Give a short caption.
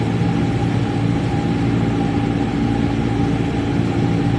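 Steady engine drone of the aircraft the aerial footage is filmed from, a hum of several steady tones over a noisy rush.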